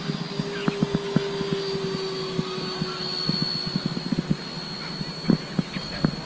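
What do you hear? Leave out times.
Twin 12-blade 70 mm electric ducted fans of an RC A-10 jet whining in flight.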